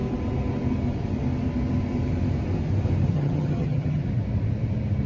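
John Deere combine harvesting canola, heard from inside the cab: the engine and threshing machinery run under load as a steady low rumble, with a faint steady hum above it.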